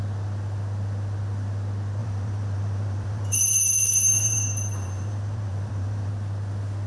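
Altar bells shaken once, briefly, about three and a half seconds in: a bright jingling ring that dies away within about a second, marking the priest's communion from the chalice. A steady low hum underneath.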